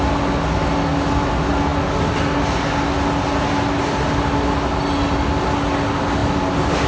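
Amada HG1003 ATC press brake running with a steady machine hum and a constant held tone.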